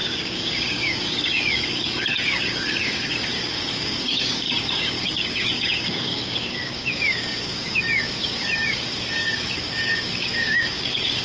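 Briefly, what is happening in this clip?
Several wild birds chirping and calling.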